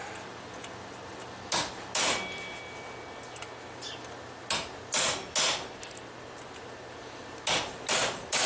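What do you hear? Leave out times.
Hand hammer striking a steel punch or chisel held against a railroad spike clamped in a vise, as the smith works the face of a lion-head spike knife. The strikes are sharp metallic blows in irregular groups of one to four, some leaving a short high ring.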